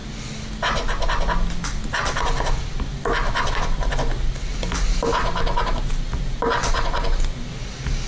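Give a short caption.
Edge of a poker chip scraping the coating off a paper scratch-off lottery ticket, in several short bursts of strokes with brief pauses between them.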